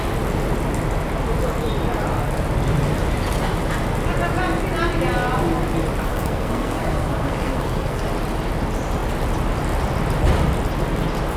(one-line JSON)
{"title": "羅山村, Fuli Township - in the Agricultural Market Center", "date": "2014-09-07 14:52:00", "description": "in the Agricultural Market Center, Many tourists, Traffic Sound, Birds singing, Very hot weather\nZoom H2n MS+ XY", "latitude": "23.21", "longitude": "121.27", "altitude": "218", "timezone": "Asia/Taipei"}